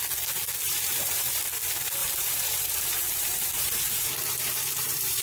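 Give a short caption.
Slices of tofu sizzling as they pan-fry in plenty of hot oil.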